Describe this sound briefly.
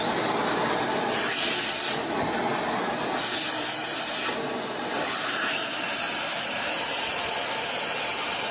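A vacuum cleaner's motor running as the suction source for a large LEGO V-twin vacuum engine.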